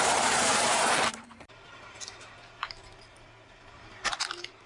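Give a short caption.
A car tyre crushing a heap of dry egg noodles.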